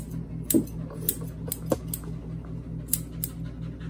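Grooming scissors snipping a toy poodle puppy's facial hair: several crisp snips at an uneven pace, over a steady low hum.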